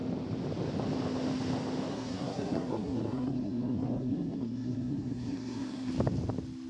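Sound-bath singing bowls holding a steady low tone, with a second, higher tone joining about five and a half seconds in. Wind buffets the microphone over the surf, and a few knocks come about six seconds in.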